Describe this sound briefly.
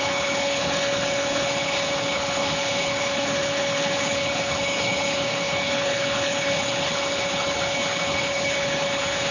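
Shop vac running steadily, its soft-bristle brush nozzle drawn over the fins of a microchannel condenser coil to pull out dust.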